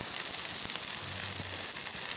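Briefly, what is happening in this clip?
Open wood fire crackling and hissing under a whole fish grilling over the flames: a steady hiss with scattered small crackles.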